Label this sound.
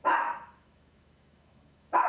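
dog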